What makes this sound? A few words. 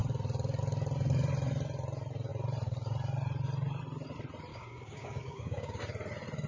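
vehicle engine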